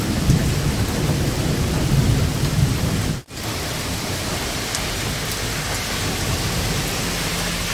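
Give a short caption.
Steady heavy rain with thunder.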